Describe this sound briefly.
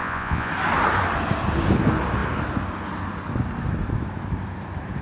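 Traffic on a multi-lane expressway, with cars passing one after another.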